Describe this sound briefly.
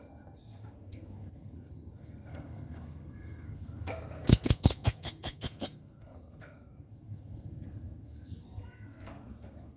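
Velvet-fronted nuthatch calling.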